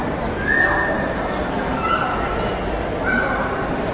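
Three short high-pitched calls, likely a young child's voice, over a steady hubbub of people talking in a busy shopping mall.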